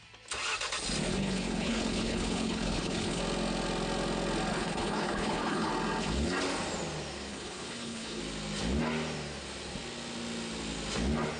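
Ford Focus RS's turbocharged 2.3-litre EcoBoost four-cylinder, breathing through a Mishimoto cold air intake, starting about half a second in and running at a fast idle. Past the middle the idle settles lower and the engine is revved three times in quick blips, about two and a half seconds apart.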